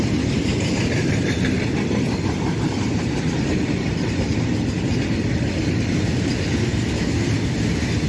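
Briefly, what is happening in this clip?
A long freight train of petroleum tank wagons rolling past: a steady rumble with a rapid clatter of wheels on the rails.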